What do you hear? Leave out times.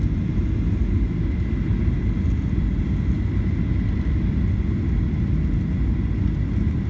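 Steady low rumble of a jet airliner heard inside the passenger cabin on final approach with the flaps extended, with a faint steady high whine above it.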